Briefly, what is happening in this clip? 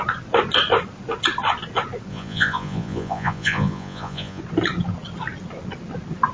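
Close-up chewing of rice and curry eaten by hand.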